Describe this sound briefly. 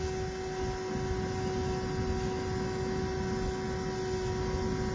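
All My Bees bee vacuum running with a steady hum, drawing bees out of a cavity through its corrugated hose.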